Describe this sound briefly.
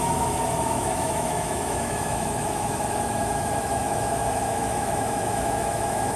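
CNC lathe turning a brass part under constant surface speed control.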